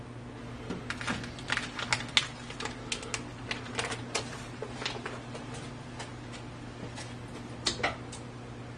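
Clear plastic bag being crumpled and handled, a run of sharp crackles for a few seconds and a brief burst again near the end, over a steady low hum.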